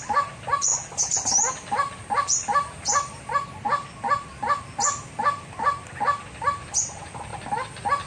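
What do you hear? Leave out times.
White-breasted waterhen calling faintly.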